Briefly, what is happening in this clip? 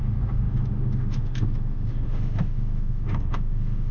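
Seat Ibiza Cupra's 1.8 TSI turbocharged four-cylinder engine running at low, steady revs, heard inside the stripped, roll-caged cabin.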